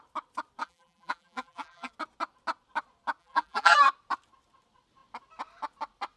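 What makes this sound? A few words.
chicken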